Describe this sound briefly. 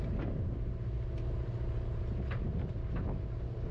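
Party fishing boat's machinery running with a steady low hum, with scattered small clicks and knocks from the deck.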